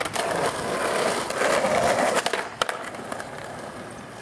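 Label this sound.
skateboard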